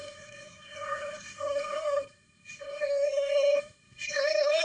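A toddler's high-pitched, wordless voice in four drawn-out notes, each held at an almost level pitch, with short breaks between them.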